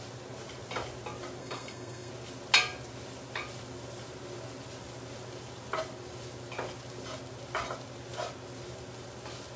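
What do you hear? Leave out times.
A utensil scraping and knocking against a pot as flour and mushrooms are stirred constantly, over a faint sizzle. The flour is cooking into the fat to thicken the soup, and is kept moving so it doesn't stick and burn.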